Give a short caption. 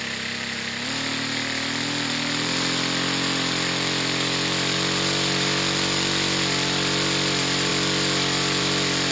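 Homemade plexiglass V8 compressed-air engine with brass cylinders and aluminium pistons, running and picking up speed as the air pressure is raised. Its pitch dips and rises a few times.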